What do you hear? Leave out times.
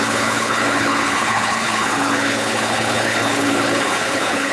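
Hoover Concept upright vacuum cleaner running steadily, a continuous motor hum with a rushing of air over it.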